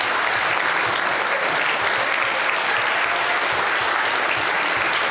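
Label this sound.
applause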